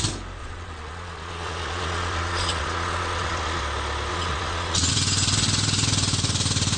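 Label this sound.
jackhammer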